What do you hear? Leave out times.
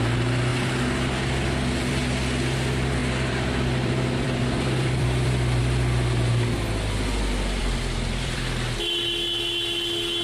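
A motor vehicle's engine running with a steady low hum.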